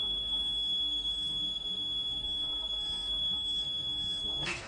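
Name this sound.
electrosurgical unit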